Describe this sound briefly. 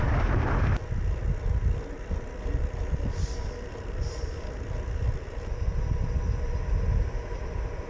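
Wind rush and buffeting on a camera microphone while a bicycle rides fast on smooth asphalt, a steady heavy low rumble.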